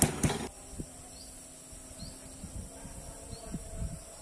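Stone pestle knocking and grinding chillies in a stone mortar, three sharp knocks, cut off abruptly under a second in. Then quiet outdoor ambience with a faint high chirp repeating about once a second.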